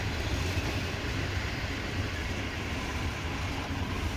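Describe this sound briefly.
Container wagons of a braking freight train rolling past, a steady rush of wheel and brake noise on the rails.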